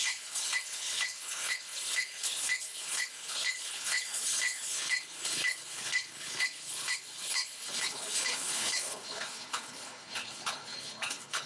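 Blacksmith's hand hammer striking steel on an anvil at a steady pace of about two blows a second, each with a short metallic ring. A little after nine seconds in, the blows turn quicker and lighter.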